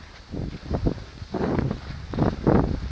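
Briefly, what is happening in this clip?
Wind buffeting the microphone of a skier's camera during a downhill run, coming in uneven gusts, with skis sliding on snow underneath.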